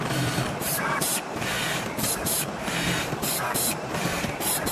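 Automatic pattern sewing machine running, its sewing head stitching along a template, with a steady mechanical whirr. Short sharp hisses break in repeatedly, mostly in pairs about every second and a quarter.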